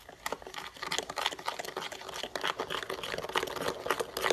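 Plastic spoon stirring a glittery slime mixture in a plastic tub: a quick, irregular run of small clicks and scrapes that gets busier about a second in.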